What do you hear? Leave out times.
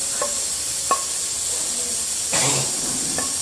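Cooked green beans being tipped and scraped out of a frying pan onto a plate: a few sharp clinks with a short ring and two soft swishes of beans sliding out, over a faint steady hiss.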